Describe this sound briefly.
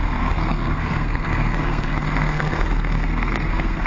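Briggs & Stratton four-stroke kart engine at race pace, recorded onboard.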